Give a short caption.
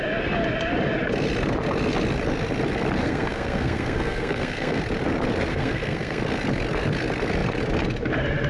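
Mountain bike ridden along a rough trail.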